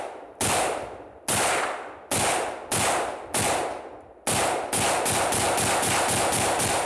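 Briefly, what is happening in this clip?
AK-pattern firearm firing.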